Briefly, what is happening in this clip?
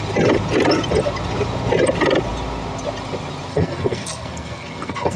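Sped-up interior noise of a Volvo hybrid city bus on the move on a wet road: a steady hiss of tyres and drive with short irregular rattles and clatters.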